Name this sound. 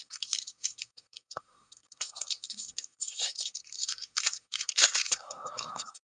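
foil wrapper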